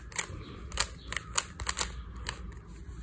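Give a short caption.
3x3 Rubik's cube layers turned quickly by hand: a run of light plastic clicks and clacks in irregular clusters.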